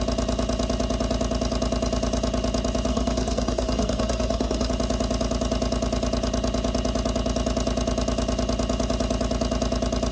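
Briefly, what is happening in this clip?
Loud pump driving the water flow through the ink tube, running steadily and heard from very close inside its enclosure: a constant low hum with a fast, even buzz.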